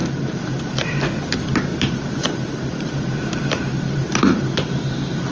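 Resin diamond-painting drills being pressed into the sticky canvas with a drill pen: a string of small, sharp crunchy clicks at irregular spacing, the loudest about four and a half seconds in.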